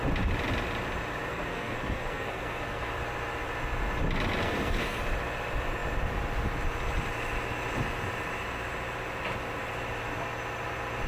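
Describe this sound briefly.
Fishing boat's engine running with a steady drone.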